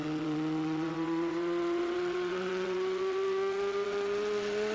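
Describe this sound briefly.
Mazda MX-5 Miata RF's 2.0-litre four-cylinder running on a chassis dyno through a Goodwin-Racing RoadsterSport SuperStreet axle-back exhaust with its baffle removed.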